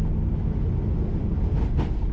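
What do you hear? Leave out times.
Boeing 737-800 flight-deck noise on the landing roll: a loud, steady rumble of the wheels on the runway and the engines with thrust reversers deployed, while the aircraft brakes down towards taxi speed.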